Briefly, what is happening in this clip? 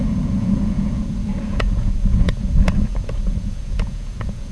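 Low, uneven rumble picked up by the onboard camera's microphone on a high-altitude balloon payload.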